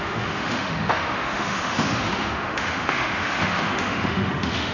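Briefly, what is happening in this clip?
Ice hockey play on a rink: a steady hiss of skates on the ice, with a few sharp clacks of sticks and puck.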